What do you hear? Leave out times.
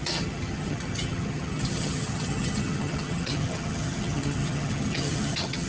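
Wok cooking over a high gas flame: a steady low burner roar under sizzling food.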